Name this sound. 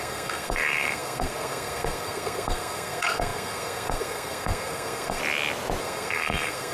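footsteps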